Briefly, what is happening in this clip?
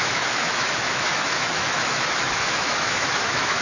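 Torrential storm downpour falling on a flooded paved yard: a loud, dense, unbroken hiss.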